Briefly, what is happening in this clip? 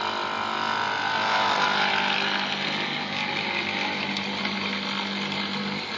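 Benchtop hollow-chisel mortiser running steadily, its motor-driven auger bit and square chisel plunging into a wooden block to cut a square mortise.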